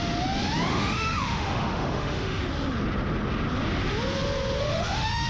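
FPV quadcopter's brushless motors whining, the pitch following the throttle: it climbs to a peak about a second in, drops low through the middle as the throttle is cut, then climbs again near the end. A steady rush of wind noise runs underneath.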